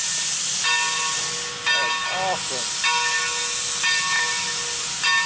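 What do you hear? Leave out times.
Texas State Railroad #30, a 1917 Baldwin 2-8-2 steam locomotive, moving off slowly with its cylinder cocks open, hissing steam in loud surges as condensed water is blown out of the cylinders.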